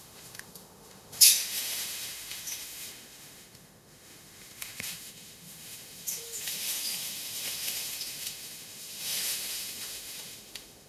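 Dry leaves rustling and crackling in several bursts. The sharpest and loudest burst comes about one and a half seconds in, and a longer, softer swell follows near the end.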